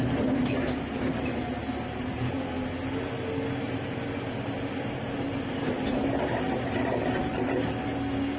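JCB 3DX backhoe loader's diesel engine running steadily under way on the road, heard from inside the cab, with loose cab parts clattering near the start and again about six and a half seconds in.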